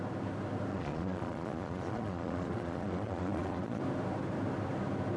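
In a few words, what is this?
inclined elevator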